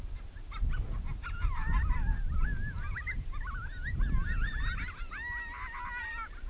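Coyote yipping and howling: a long run of high, quavering yips and short howls, with a longer held howl near the end, over a low wind rumble on the microphone.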